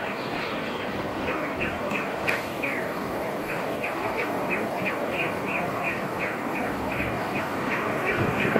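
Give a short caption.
Outdoor ambience.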